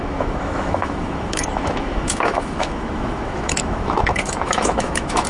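Icicles being knocked and broken off a roof edge by a gloved hand, with scattered clinks and ticks of snapping ice that come more often near the end.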